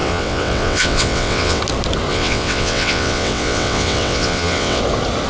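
Steady low wind and water noise around a small boat on open water, with one sharp click about a second in and a few lighter clicks shortly after.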